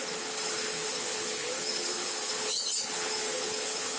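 A 1990s Panasonic MC-E upright vacuum cleaner running steadily with a high whine as it is pushed over a rug. There is a brief scratchy rattle near the three-second mark.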